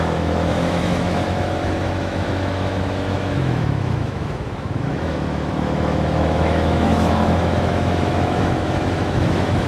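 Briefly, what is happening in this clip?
Honda scooter's engine running while riding, its pitch rising and falling a few times as the throttle changes, over a steady rush of wind and road noise.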